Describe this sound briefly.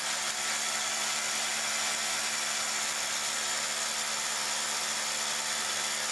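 Corded SDS-plus rotary hammer boring into a concrete block with a long masonry bit.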